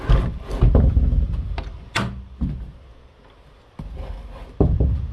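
A series of heavy, low thumps and sharp knocks, about six of them, with a short low creak right after the sharpest knock about one and a half seconds in.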